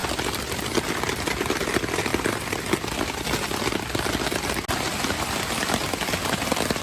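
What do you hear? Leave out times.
Heavy rain drumming on a taut Araer 9.3 x 9.3 tarp just overhead: a dense, rapid, steady patter of drops hitting the fabric.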